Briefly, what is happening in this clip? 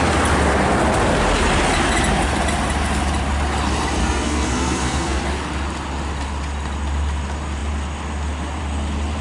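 Road traffic.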